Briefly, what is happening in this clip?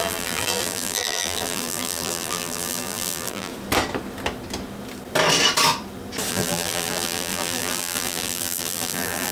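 Dishes, glasses and cutlery clattering as a dishwasher is loaded, with the racks sliding.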